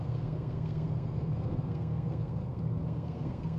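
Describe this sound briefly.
Steady in-cabin driving noise of a small Ford Fiesta hatchback: a low engine and road hum with tyre hiss on wet road.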